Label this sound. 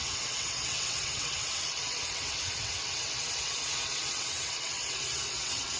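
angle grinder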